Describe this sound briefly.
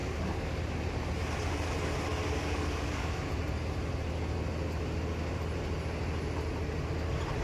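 Truck driving on the road, heard from inside the cab: a steady engine drone with a low hum and even road and tyre noise.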